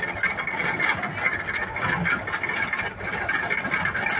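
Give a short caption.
Vintage belt-driven stationary baler running while baling straw: a steady mechanical clatter and rattle with irregular low knocks underneath.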